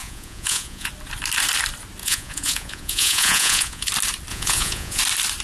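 Knife spreading soft spreadable cheese along a bread loaf: a run of short, irregular scraping strokes, with the parchment paper underneath crinkling as the loaf is handled.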